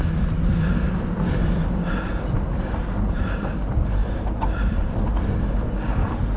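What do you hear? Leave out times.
Tyres rolling over a dirt gravel road, with wind on the microphone.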